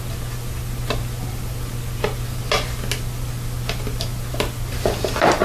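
Light, scattered clicks of a pointed metal awl pressing a glued leather lace end into the wraps of a wooden bow handle, closing the gap. There is a quick cluster of louder clicks near the end, over a steady low hum.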